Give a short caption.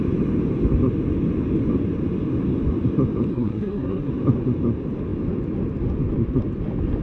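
Steady rumbling of wind on the microphone and breaking surf.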